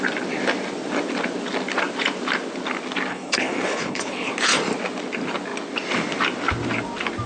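Close-miked eating sounds: chewing and smacking of rice and stir-fried octopus, with many short, sharp, wet mouth clicks.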